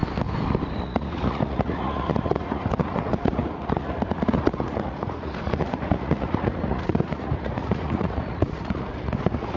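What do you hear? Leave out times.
Fireworks and firecrackers going off all around in rapid succession: a dense, unbroken crackle of bangs.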